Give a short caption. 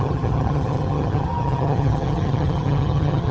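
Diesel engines of a Mahindra 475 DI tractor and a JCB backhoe loader running under load as they work the tractor free of deep mud.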